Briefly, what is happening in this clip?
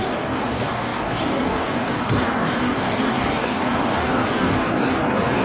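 City street traffic: a steady wash of cars driving past.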